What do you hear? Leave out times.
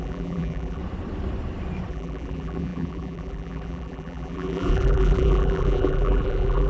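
Road traffic passing a crosswalk: vehicles rumble by in waves.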